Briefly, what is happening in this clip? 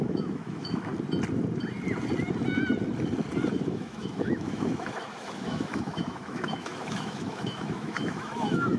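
Wind buffeting the microphone in uneven gusts.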